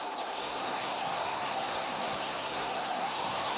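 Compressed-air paint spray gun hissing steadily while spraying paint onto a speaker cabinet's front baffle.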